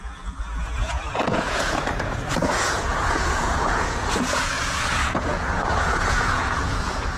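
Skateboard wheels rolling on a concrete bowl, broken by four sharp clacks of the board landing and striking the concrete, roughly a second apart.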